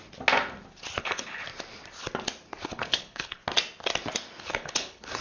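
A deck of tarot cards being shuffled and handled by hand: a run of quick, irregular card snaps and flicks.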